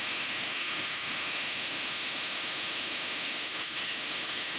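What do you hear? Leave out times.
Electric angle grinder running without a break, its disc cutting through the metal hog rings that clamp the upholstery to a car seat's spring frame, a steady high hiss of metal being ground.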